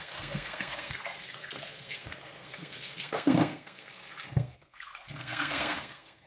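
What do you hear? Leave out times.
Kitchen tap water running into a stainless steel sink and a plastic bowl while raw meat is rinsed by hand, with splashing and the knock of the bowl and meat being handled. The flow stops for a while in the later part, leaving only short splashes and knocks.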